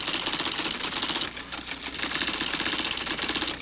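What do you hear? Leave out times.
Automatic typewriters printing at high speed: a fast, dense mechanical clatter of type striking the paper.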